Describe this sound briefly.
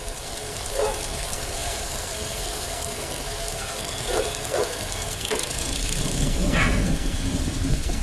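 After a brief gap of silence, the background sound of a fabrication workshop: a steady low rumble of machinery with a few scattered short knocks and clatters.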